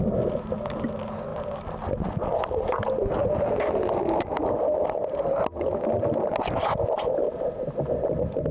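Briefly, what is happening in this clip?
Muffled underwater sound through a diver's camera housing.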